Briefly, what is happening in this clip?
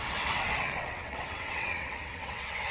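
Red Italo high-speed electric train passing at speed.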